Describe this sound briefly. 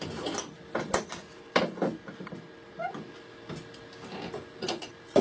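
Steel hand file rasping a wooden frame-saw part held in a vise, in quick back-and-forth strokes that dress and smooth its face.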